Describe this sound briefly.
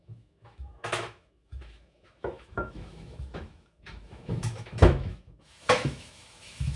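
Stainless-steel rolling pin knocking and rolling over pizza dough on a silicone baking mat: scattered light knocks and clunks, a few with a short metallic ring.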